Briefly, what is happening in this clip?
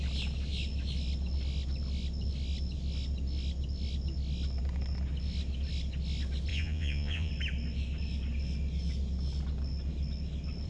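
Wild birds calling and chirping in a swamp.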